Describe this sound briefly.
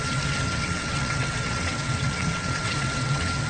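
Pieces of katla fish frying in hot oil in a steel kadai: a steady sizzle over a steady hum.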